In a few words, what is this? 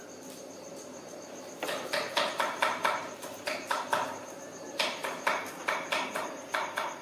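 knife chopping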